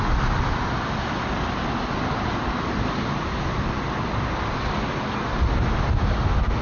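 Wind buffeting the microphone over a steady distant rumble, with stronger gusts near the end.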